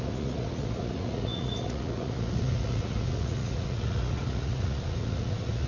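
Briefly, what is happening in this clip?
Outdoor yard ambience.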